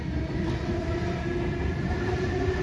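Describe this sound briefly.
Sydney Trains Waratah B-set double-deck electric train passing close by, with wheels running on the rails and a motor whine that rises gently in pitch as it picks up speed.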